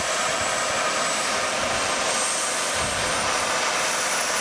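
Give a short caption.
Model jet's miniature turbine engine whining on the ground.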